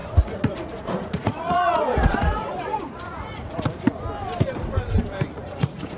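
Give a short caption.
A basketball bouncing on a hard court, with repeated sharp bounces at an irregular pace, among people's voices and shouts.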